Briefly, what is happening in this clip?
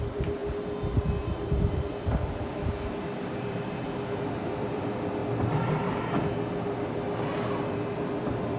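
Large-format inkjet printer running as it prints onto reflective sheeting: a steady mechanical hum with a constant low tone.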